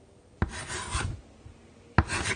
chalk on wooden slate
Gestures on a small blackboard with chalk. No full words, actually numbers from one to five and then some interrogation marks.
Recorded on a MixPre6 with a Samson C01.
blackboard, board, chalk, slate, wooden, writing